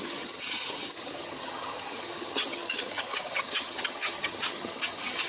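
Close-up chewing of food: a short breathy hiss about half a second in, then from about the middle a run of sharp, crisp mouth clicks, two or three a second.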